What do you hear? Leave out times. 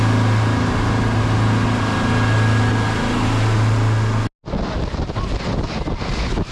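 A boat's engine running with a steady low hum under a rush of noise.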